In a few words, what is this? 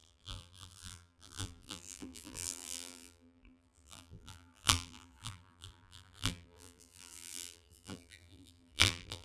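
pry tool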